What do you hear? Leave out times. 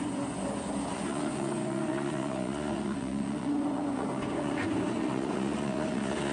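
Gehl R220 skid steer loader's diesel engine running steadily under load as the machine drives and works its bucket. Its pitch steps up and down a little with throttle and load.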